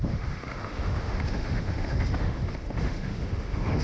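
Mountain bike descending a rough dirt trail at speed: tyres and bike rattling, with scattered sharp knocks from roots and rocks, under steady wind on the microphone.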